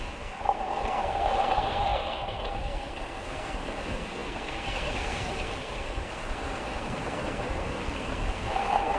Covehithe, UK - Waves sounding in and around a bleached tree trunk lying on the beach
Covehithe is a beautiful and very surreal spot on the Suffolk coast. The sea is eroding the soft sandy cliff at a speed that makes it look different on every visit. Crops disappear over the top frequently. One time the beach below was littered with onions. On this occasion barley has fallen over but is still growing fine in the landslides. Trees from an old wood lie on the sand and shingle bleached white by waves that scour through the roots and remaining branches. The sculptural forms are amazing.
The sound of the waves can be heard through tide washed trunks by pressing your ear to the wood and be picked up by a contact mic. The contact mic was recorded in sync with normal mics listening to the waves. This track is a mix of the two layers with the mono tree sound in the middle and the sea in stereo either side.